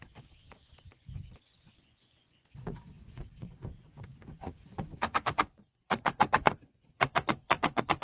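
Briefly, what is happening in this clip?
Hatchet blows on bamboo.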